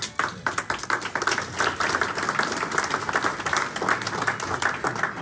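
A group of people applauding: many hands clapping in a dense, steady patter that starts suddenly right at the beginning.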